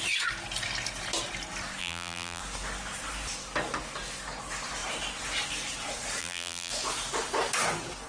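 Tap water running into a stainless-steel sink, with sharp metal knocks as the wok and colander are handled, and a few sharp clicks near the end as the gas stove burner is lit.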